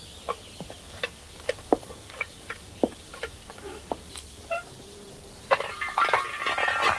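Lug wrench working the wheel nuts during a tyre change: single sharp metallic clicks and knocks about every half second, then a denser metallic clatter with ringing from about five and a half seconds in.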